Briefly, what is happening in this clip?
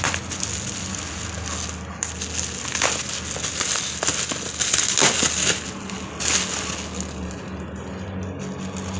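Plastic bubble-wrap packaging crinkling and rustling as it is unwrapped by hand, with scattered sharp clicks.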